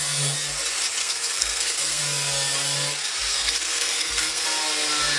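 Corded angle grinder cutting and grinding into a plastic panel, running steadily with a harsh rasping hiss as its disc bites the plastic.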